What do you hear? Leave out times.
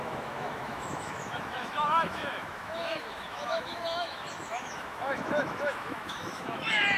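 Distant shouts of players calling out across an open football pitch: a series of short, separate calls.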